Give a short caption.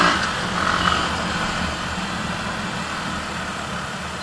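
Motorcycle engine accelerating.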